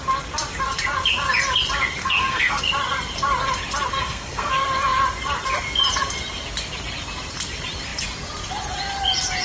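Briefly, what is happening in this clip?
Birds chirping and calling in short repeated phrases over a steady low background rumble.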